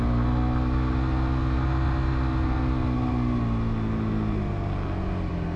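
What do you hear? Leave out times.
Suzuki GSX-R150's single-cylinder engine running on the move. Its pitch climbs and falls as the throttle is opened and eased.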